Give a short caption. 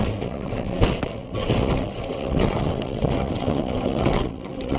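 Race car rolling over, heard from inside the cabin: the engine note is cut by a string of heavy impacts, with crunching and scraping of bodywork as the car tumbles.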